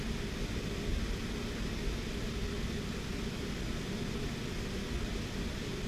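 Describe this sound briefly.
Electric fan running steadily: an even whoosh of air with a low hum.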